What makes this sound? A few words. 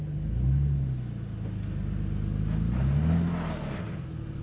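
SUV engine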